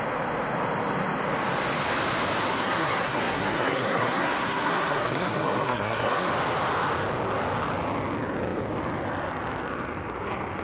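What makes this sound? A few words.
jet aircraft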